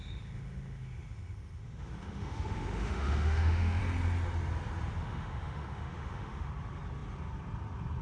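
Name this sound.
scooter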